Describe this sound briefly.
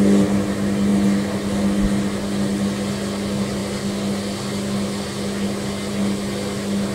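Logik front-loading washing machine running its intermediate spin.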